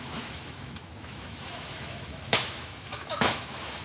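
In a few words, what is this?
wind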